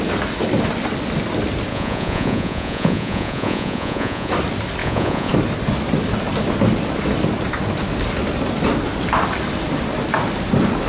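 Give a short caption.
Water splashing and dripping.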